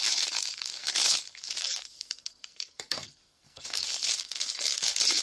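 Clear plastic wrapper of a Vault X binder crinkling and rustling as it is handled and pulled open, in two spells with a short lull a little past halfway.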